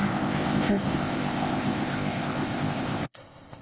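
Waterfall rushing steadily over a rock slope. It cuts off abruptly about three seconds in and is replaced by a quieter, steady, high-pitched insect trill.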